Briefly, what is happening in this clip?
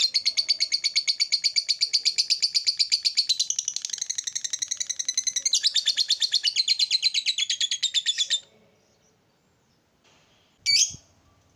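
Lovebird giving a long, very rapid chattering trill.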